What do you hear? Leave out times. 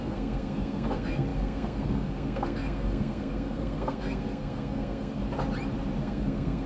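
Rapid transit train running slowly.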